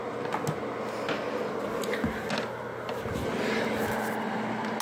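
A steady low hum with scattered clicks and knocks over it, the sharpest about halfway through and another near the end.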